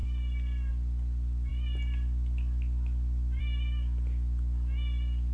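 Four faint, short high-pitched animal calls, each about half a second long, over a steady low electrical hum.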